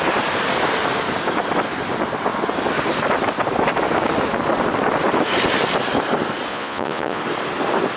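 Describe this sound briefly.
Road traffic on a busy street.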